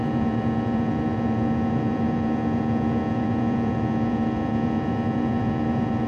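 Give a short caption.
CFM56-5B turbofan of an Airbus A321 at takeoff thrust, heard inside the cabin beside the engine: a loud, steady buzz made of many stacked tones over a rush of noise.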